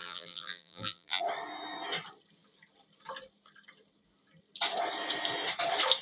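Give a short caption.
Tap water running into a stainless steel sink while dishes are washed by hand: a plastic container and an aluminium tray are scrubbed and rinsed under the stream. The splashing swells and drops off unevenly, with a few short knocks.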